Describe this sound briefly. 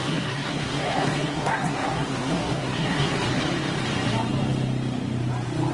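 Street traffic on a rain-soaked road: motor scooters and cars passing, with a steady wash of rain and tyres on wet pavement.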